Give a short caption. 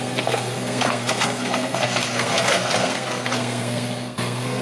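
Kubota mini excavator's diesel engine running steadily, a constant low hum with overtones, with scattered knocks and scrapes of stone and soil from the digging.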